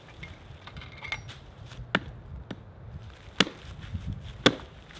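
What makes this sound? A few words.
saw and hatchet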